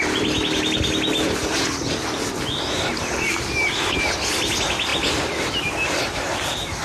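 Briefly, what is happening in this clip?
Wild birds singing faintly.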